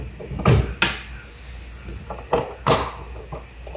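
Handling knocks and clicks as a Dymo DiscPainter disc printer is unplugged and tipped over onto its side on a wooden table: a few sharp knocks, the loudest about three seconds in, then small ticks.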